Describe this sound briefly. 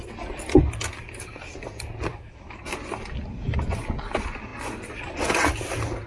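Fishing gear being loaded into a car's cargo area: a run of knocks, clicks and scrapes with a rustle of plastic bags.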